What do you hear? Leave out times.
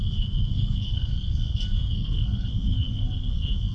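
A steady, high-pitched chorus of small calling animals trilling with a fast pulse, typical of crickets or frogs at dusk, over a low rumble on the microphone.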